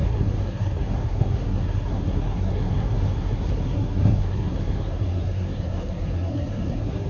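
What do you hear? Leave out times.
Steady low rumble and hum of a moving road or rail vehicle, heard from inside its cabin while riding.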